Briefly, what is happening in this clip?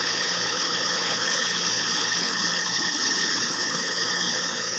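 Kitchen-sink garbage disposal running with tap water pouring into it, a steady motor hum under the hiss of the water, while the drain stays clogged.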